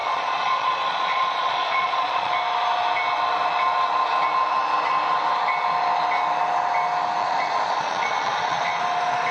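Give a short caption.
HO-scale model freight train rolling past, its DCC sound-equipped Athearn Union Pacific DDA40X and SD40-2 playing diesel engine sound over the steady hum of the running models.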